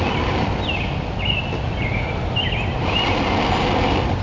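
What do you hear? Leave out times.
Songbirds chirping in quick runs of falling notes and later twittering, over a steady low rumble.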